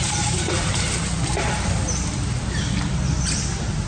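Outdoor forest ambience: a steady low background rumble with scattered faint clicks and a few short, high chirps about halfway through and again near the end.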